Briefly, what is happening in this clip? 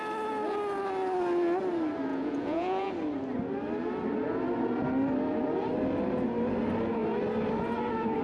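Carcross buggies racing, their motorcycle engines revving high, the pitch climbing through each gear and dropping as they shift and lift for corners. More than one engine is heard at once, their pitches crossing.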